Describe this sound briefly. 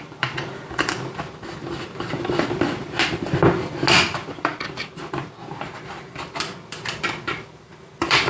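Screwdriver work on a large plastic bottle, fixing a 4-inch subwoofer speaker to it: irregular clicks, knocks and creaks of the screws, driver and thin plastic being handled.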